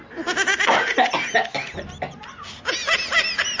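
A man laughing hard in two runs of quick bursts, with a short lull midway.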